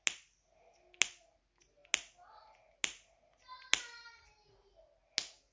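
Rainbow silicone snapper fidget toy snapping six times, about once a second with a longer pause before the last: each squeeze pops a suction-cup dome, giving a sharp click.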